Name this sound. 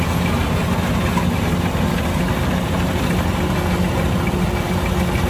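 combine harvester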